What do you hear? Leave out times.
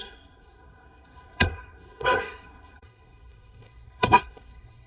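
A string of car horns from different cars, one after another.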